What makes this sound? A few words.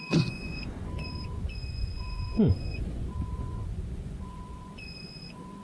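warning beeper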